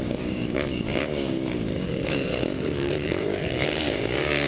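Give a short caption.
Pit bike's 190 cc Daytona Anima single-cylinder four-stroke engine running hard, its pitch rising and falling over and over with throttle and gear changes, heard from a helmet-mounted camera with wind rushing over the microphone.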